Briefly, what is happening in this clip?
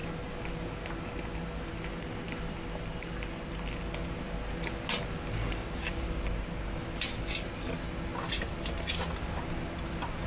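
A person eating bananas by hand: soft chewing and peel handling, with scattered light clicks and clinks from glass and metal bangles and a steel plate, over a steady low hum.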